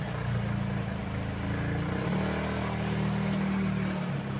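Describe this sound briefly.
A motor engine running nearby, its pitch shifting now and then, loud over oil sizzling as an eggplant omelette fries in a pan.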